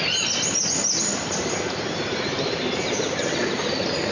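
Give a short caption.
Several wild birds chirping and calling over one another in quick clusters of high chirps and short whistles, over a steady background hiss.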